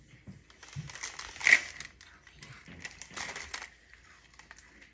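Crunchy fudge-striped cookies being bitten and chewed, in two spells of crunching: one about a second in and another about three seconds in.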